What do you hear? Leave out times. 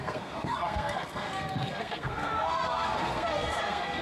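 Football spectators yelling and calling out over each other during a play.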